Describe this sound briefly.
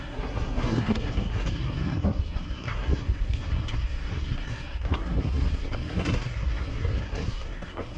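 Mountain bike ridden fast over forest singletrack: wind buffeting the microphone and tyres rolling on dirt, with frequent knocks and rattles from the bike as it goes over roots and bumps.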